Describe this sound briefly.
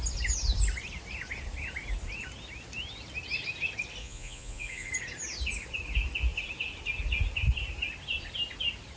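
Many birds chirping and trilling in a continuous evening chorus, with low rumbling gusts of wind on the microphone.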